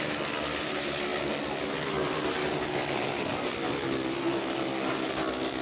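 Several grasstrack racing motorcycles running hard around the track, a dense mix of engine notes with pitches shifting up and down.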